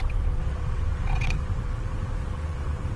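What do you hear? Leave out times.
Steady low rumble and hum of open microphones on a video call.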